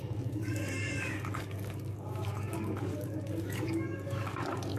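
Wet squelching and squishing of a hand kneading chicken pieces in a thick flour, cornflour and egg batter in a bowl, over a steady low hum. About a second in, a short high call rises and falls.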